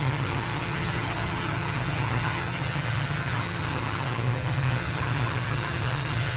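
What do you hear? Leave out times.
Ferrari 812 Superfast's V12 running at low revs.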